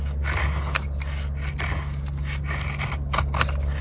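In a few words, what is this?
knife carving wood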